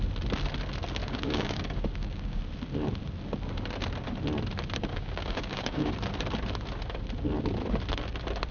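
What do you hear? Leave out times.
Heavy rain pelting a car's roof and windshield, heard from inside the cabin, over a steady low rumble of the car driving on the wet road.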